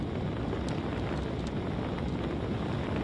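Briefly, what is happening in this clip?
Wind rushing over a bike-mounted camera's microphone on a fast road-bike descent, with a steady roar of tyres on coarse bitumen.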